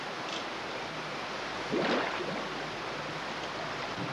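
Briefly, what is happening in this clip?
Steady rushing of water.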